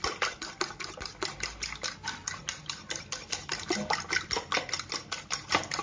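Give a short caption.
A fork beating eggs briskly in a bowl.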